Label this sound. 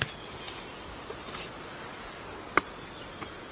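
insect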